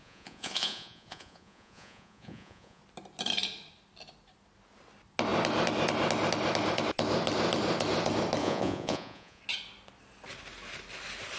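Rapid light hammer taps on a seal driver, driving the crankshaft oil seal into its bore in the aluminium Vespa GS150 crankcase. About five ringing metallic taps a second for nearly four seconds, starting about five and a half seconds in.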